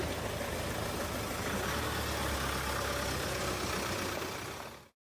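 A steady, low engine-like rumble with a hiss over it, fading out about four and a half seconds in.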